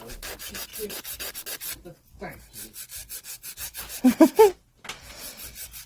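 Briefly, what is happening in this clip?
Hand file rasping in quick, even back-and-forth strokes across an artificial nail, rebalancing the nail's shape.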